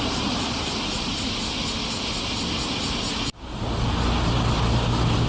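Dense chorus of bear cicadas (kumazemi) singing steadily, with a faint even pulsing in it. It breaks off for an instant about three and a half seconds in and resumes with a low hum underneath.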